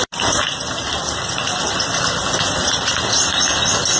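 Sliced onions sizzling steadily in hot mustard oil in a kadhai as they fry to golden brown, with a few faint scrapes of a metal spatula. The sound drops out for a moment just after the start.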